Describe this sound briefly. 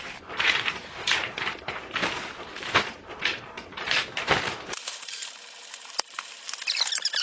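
Packing materials being handled: a marker squeaking and scratching on a plastic poly mailer, and later sheets of paper rustling and crinkling as labels are sorted.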